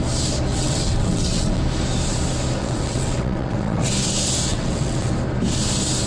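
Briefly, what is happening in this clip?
A paper towel rubbed briskly back and forth over a bamboo cutting board, a steady rhythm of dry swishing strokes.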